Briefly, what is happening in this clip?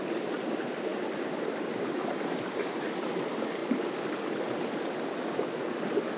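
Shallow mountain stream running over rocks: a steady rush of water.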